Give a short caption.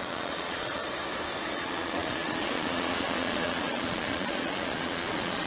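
Long freight train of open-top wagons rolling past close by: a steady, loud rumble and rush of steel wheels on rail.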